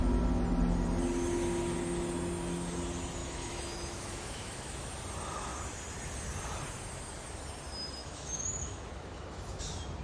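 Drama soundtrack's held low notes fading out over the first few seconds, leaving faint steady background hiss with a few brief high chirps.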